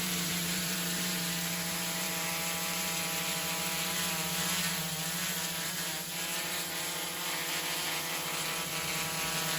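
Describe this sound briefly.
Electric motors and propellers of a TBS Discovery quadcopter running steadily while it hovers low, a constant pitched hum.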